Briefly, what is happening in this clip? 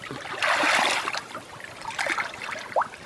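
Muddy water sloshing and splashing as a man wades and gropes for fish with his hands in a shallow ditch.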